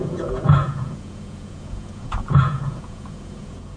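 Two sharp, loud hits about two seconds apart, each trailing a brief low tone, over a faint background.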